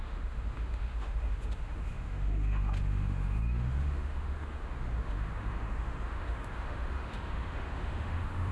berlin, potsdamer str, acoustic traffic light sign at a street crossing
Berlin, Germany